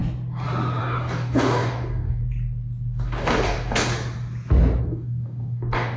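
Breathy noises and drinking from a plastic water bottle, then the bottle set down on a table with a single sharp thump about four and a half seconds in.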